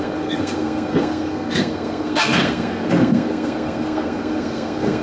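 Diesel railcar standing at a platform with its engine idling, a steady hum. Several sharp clicks and knocks come over it, about a second in, around two and a half seconds in, and a double knock around three seconds in.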